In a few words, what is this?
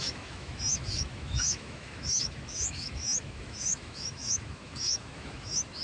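bird chicks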